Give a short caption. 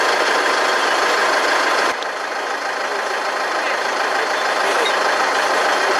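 A vehicle engine running steadily.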